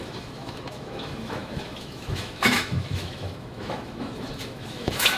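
Metal kitchenware clattering: a sharp clink about halfway through and a longer, ringing clatter near the end.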